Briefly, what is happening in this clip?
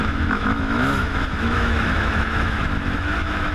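KTM off-road motorcycle engine under way, its revs rising and falling as the throttle is worked.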